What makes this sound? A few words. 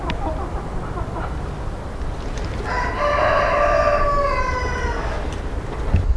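rooster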